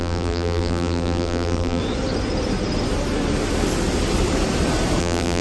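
Steady hum of many honeybees from an opened hive with its frames exposed, from a colony thought to be queenless.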